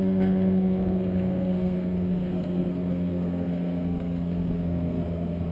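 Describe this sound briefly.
Airliner engines running down on the runway.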